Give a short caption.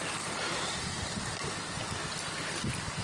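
Bamboo raft being poled along a calm river: light knocks and clicks from the raft and pole over faint water sounds, with a low steady hum underneath and faint voices now and then.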